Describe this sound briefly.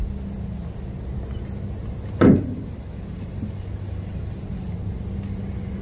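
A few sharp knocks of PVC fittings and primer and cement cans being handled and set down on a pickup tailgate's plastic bed liner.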